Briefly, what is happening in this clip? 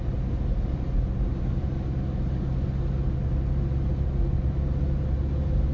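Steady engine and tyre rumble heard from inside a car cruising on an open road.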